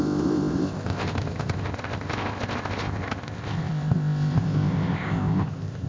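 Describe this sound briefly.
Honda Africa Twin XRV750's V-twin engine running as the bike is ridden, with wind on the microphone; the engine's pitch shifts up and down.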